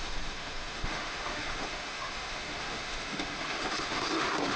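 Steady rushing of a mountain stream, with a cluster of louder sharp knocks near the end.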